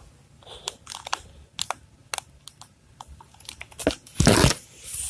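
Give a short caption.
Close handling noise on the camera's microphone: irregular rustling and scratching with a few heavy knocks.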